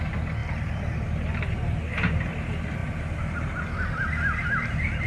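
A bird calling in a quick run of repeated chirps in the second half, over a steady low rumble.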